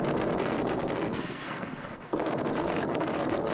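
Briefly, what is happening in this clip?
Gunfire and explosions in a night infantry assault.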